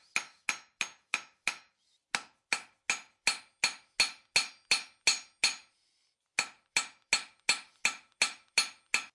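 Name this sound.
hammer on anvil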